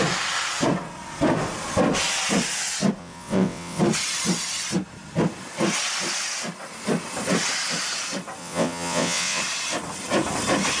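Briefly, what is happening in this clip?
Steam locomotive 41312, an Ivatt Class 2MT tank engine, starting away.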